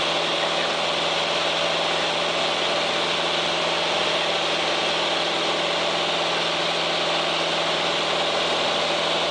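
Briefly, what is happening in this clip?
Single-engine light aircraft's four-cylinder Lycoming O-320 engine and propeller running at steady climb power, heard inside the cabin of a Grumman AA-5A Cheetah: an unchanging drone of several tones under a strong hiss.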